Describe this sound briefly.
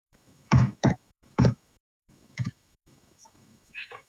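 Computer keyboard keys tapped one at a time: several short, faint clicks spread irregularly, heard through a video call's microphone that drops to silence between them.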